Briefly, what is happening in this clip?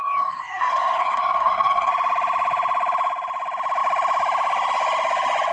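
Fire engine siren wailing, sweeping slowly up and down in pitch.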